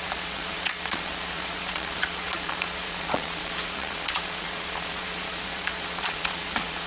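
Sharp plastic clicks and knocks, irregular and about one a second or less, as the battery of a Panasonic Toughbook CF-19 is unlatched and worked out of its bay.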